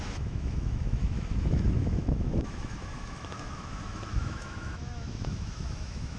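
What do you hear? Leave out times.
Gusty wind buffeting the microphone: a loud, rough low rumble that surges and eases.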